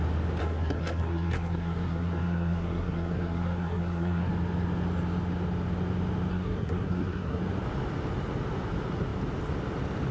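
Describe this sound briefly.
Motor vehicle driving: steady engine hum and road noise.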